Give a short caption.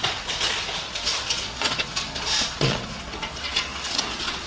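Light handling clicks and one sharp knock.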